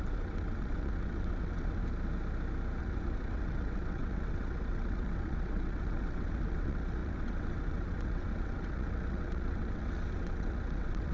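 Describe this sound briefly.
A steady, unchanging low rumble like an idling engine, with no separate sounds standing out.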